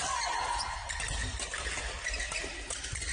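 Badminton doubles rally: sharp racket strikes on the shuttlecock and shoes squeaking on the court floor, over a steady low hall rumble.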